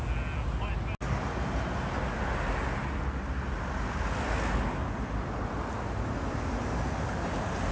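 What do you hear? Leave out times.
Steady low rumble of vehicle engines and motorway traffic, with indistinct voices in the background.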